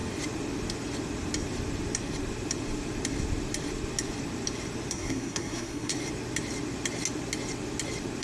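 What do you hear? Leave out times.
Many light, irregular metallic clicks and scrapes of a hand file being worked over the hot tip of an old cold chisel that is being made into a center punch, over a steady low hum.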